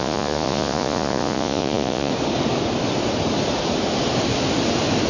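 Ocean surf breaking and washing over a rocky boulder shore, a steady rush that builds slightly toward the end.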